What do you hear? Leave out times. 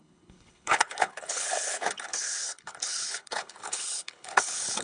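After a short pause, a cordless drill-driver runs in a string of short bursts, backing screws out of a microwave oven's sheet-metal back panel.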